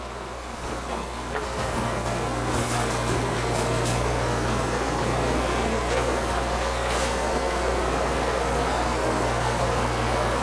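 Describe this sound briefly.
Steady hiss of room and microphone noise with a low electrical hum underneath.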